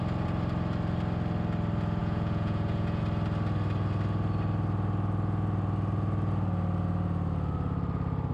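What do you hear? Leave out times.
Kohler engine of a Toro LX460 lawn tractor running steadily, with the drive belt and variable-speed pulleys turning.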